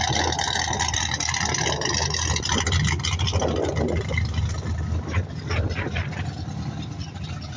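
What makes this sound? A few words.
car engine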